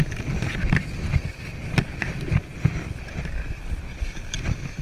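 Skis sliding and scraping over packed snow, picked up by an action camera as an uneven low rumble with scattered knocks and bumps.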